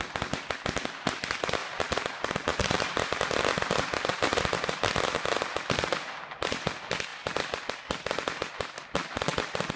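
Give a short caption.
A long string of small firecrackers going off.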